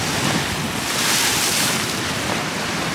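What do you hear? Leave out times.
Sea waves washing against the shore, with wind buffeting the microphone.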